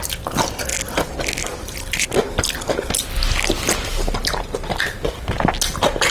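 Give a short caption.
A person chewing and eating biryani and chicken curry by hand, with many quick wet mouth clicks and smacks and the squish of fingers mixing rice.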